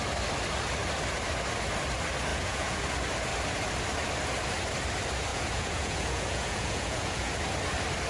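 The 9/11 Memorial reflecting pool's waterfalls pour down the pool walls in a steady, even rush of water.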